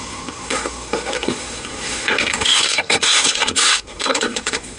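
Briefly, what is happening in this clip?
Metal clanking and clinking as the double-wall copper coil heat exchangers and tank parts of an indirect water heater are handled.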